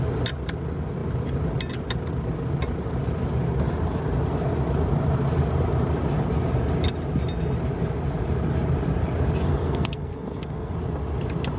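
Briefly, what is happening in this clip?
A steady low mechanical hum, with scattered light clicks and knocks as coolant hoses and fittings are handled around an engine's air compressor.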